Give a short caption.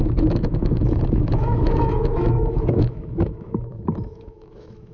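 Mountain bike riding over a rocky singletrack: a loud, steady rumble of wind on the action camera's microphone, with the clatter of tyres and frame over loose stones.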